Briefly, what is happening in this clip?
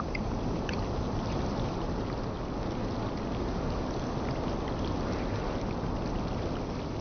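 Wind buffeting the camera microphone: a steady low rumble that swells and eases in gusts, with a few faint ticks over it.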